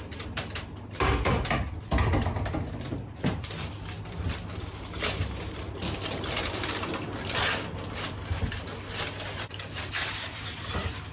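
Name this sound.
aluminium foil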